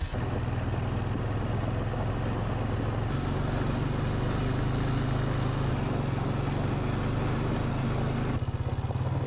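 Honda Foreman 500 ATV's single-cylinder four-stroke engine running steadily under throttle while riding. Near the end the throttle eases off and it drops to a slower, lumpy putter.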